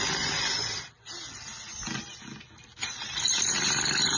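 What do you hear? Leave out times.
Bosch 18V Chameleon Flexiclick drill/driver with its SDS-plus rotary hammer attachment, hammer-drilling into concrete. It runs in two long stretches.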